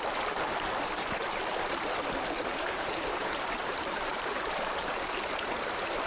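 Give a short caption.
Shallow mountain creek running over cobbles and rocks: a steady babble of water.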